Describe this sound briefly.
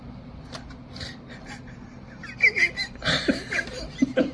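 An adult laughing.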